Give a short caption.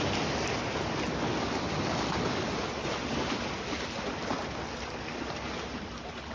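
Wake waves sloshing and slapping against a moored pontoon boat's pontoons and a wooden dock in shallow water.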